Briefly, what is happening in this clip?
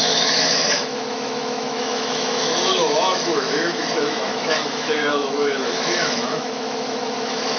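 Wood lathe humming steadily as a turning tool cuts a square cherry blank round into a cylinder. The cutting hiss comes in long passes with short breaks between them.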